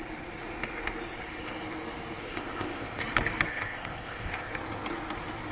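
Garden-railway model train running along the track, heard from on board: a steady electric motor and gear hum with the wheels clicking over rail joints, and a cluster of louder clicks about three seconds in as it crosses a set of points.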